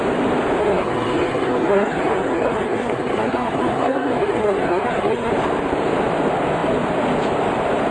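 Loud, steady rush of water churning in a concrete discharge basin as a large pump delivers its flow, with a faint steady tone underneath.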